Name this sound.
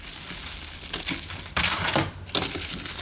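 plastic wrap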